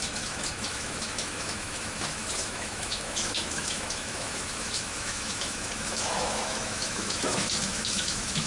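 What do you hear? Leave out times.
Shower running, water spraying and spattering into the tub with scattered drips and splashes.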